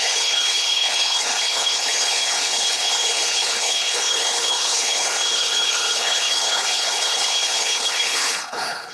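Revlon One-Step hot-air blow dryer brush running on its high setting, a steady rush of air and motor with a thin high whine, as it is rolled down through a section of hair. It stops about eight and a half seconds in.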